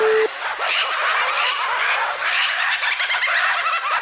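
The last beep of a telephone busy tone just after the start, then a loud, dense chorus of many quick overlapping chirps for the rest.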